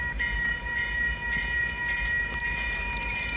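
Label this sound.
crossing bell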